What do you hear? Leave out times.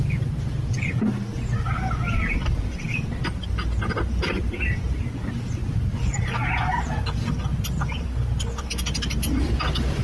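Sharp metallic clinks and clicks of a spanner working the wheel-hub nuts of a power tiller.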